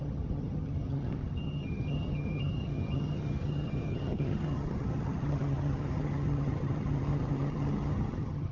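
Single-engine propeller plane's engine and propeller running steadily at take-off power during the take-off roll on grass, heard from inside the cabin. About a second in, a two-tone alternating beep from the cockpit sounds for about three seconds.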